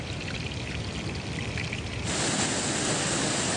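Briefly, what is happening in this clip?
Masala-coated whole fish frying in hot oil on an iron dosa griddle, a steady sizzle.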